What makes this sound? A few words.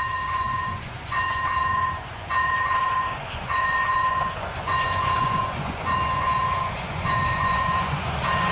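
level crossing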